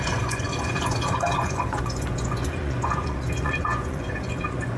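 Metal ladle stirring through bean soup in a slow cooker and lifting out, broth dripping and splashing back into the pot a few times, over a steady low hum.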